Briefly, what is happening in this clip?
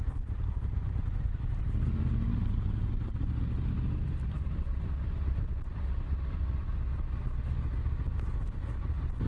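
Yamaha MT-07's parallel-twin engine running through an SP Tadao Power Box full exhaust system while riding at low speed, picked up close by a lapel microphone in the rider's back jeans pocket. The exhaust note rises and falls a few times as the throttle opens and closes.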